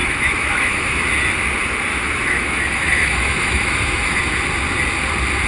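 Steady rush of airflow over an action camera's microphone in paraglider flight, with a low buffeting rumble underneath.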